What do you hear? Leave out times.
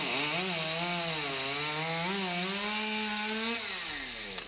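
Chainsaw cutting into a horse chestnut tree, revving hard in three long spells with its pitch sagging and climbing as it works. Between spells it drops to a lower, quieter run.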